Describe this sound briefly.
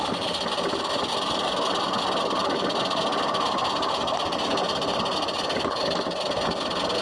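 16mm-scale live-steam garden railway train running along its track, heard from a camera riding on board: a steady, dense rattle and clatter full of fine clicks, starting suddenly as the train moves off.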